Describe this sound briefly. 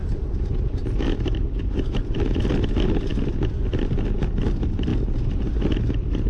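Steady rumble of a vehicle moving along a gravel dirt track, with tyres crunching over stones and scattered small clicks.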